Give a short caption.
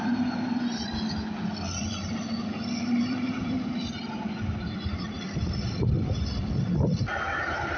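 Caterpillar 140K motor grader's diesel engine running under load.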